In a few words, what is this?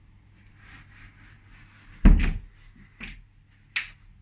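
footsteps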